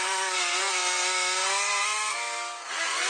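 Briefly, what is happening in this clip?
Small gas engine of a push-through band sawmill running at high speed while the blade cuts through the log, its pitch sagging and picking back up a few times as the cut loads it.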